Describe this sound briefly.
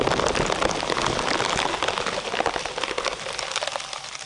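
Twin-shaft shredder's hooked cutting discs crunching and tearing through a plush toy and a cardboard box of items: dense, continuous crackling.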